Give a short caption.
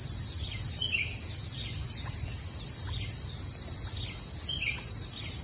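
Steady, high-pitched insect chorus, with a faint, regular pulsing under it.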